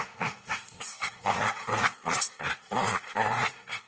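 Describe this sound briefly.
Dog snarling and growling aggressively in quick rhythmic pulses.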